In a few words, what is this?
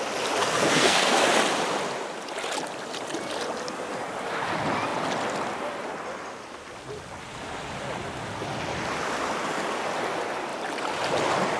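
sea waves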